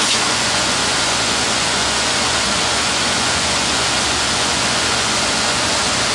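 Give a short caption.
Steady rushing noise over a low electrical hum, with a few faint sharp clicks.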